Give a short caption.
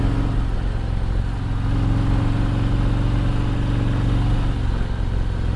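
Harley-Davidson Road Glide's V-twin engine pulling steadily under way, its pitch climbing a few times as the throttle opens, under a steady rush of wind and road noise.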